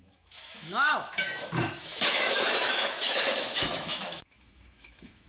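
A ceramic vase pushed off by a cat hits the floor with a thump and shatters, the pieces crashing and clattering for about two seconds.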